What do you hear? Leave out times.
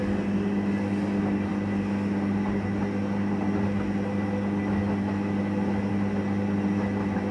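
Hoover Dynamic front-loading washing machine with its motor humming steadily as it turns the drum of wet laundry, trying to re-balance the load before the spin.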